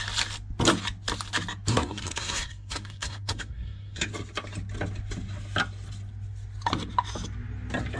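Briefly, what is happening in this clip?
Teaspoons, coffee capsules and stick-sugar packets being set into a small wooden box: many short clinks, knocks and rattles, with a stretch of rustling and scraping, over a steady low hum.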